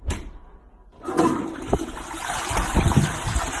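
A couple of short clicks, then from about a second in a toilet flushing: a loud, steady rush of water.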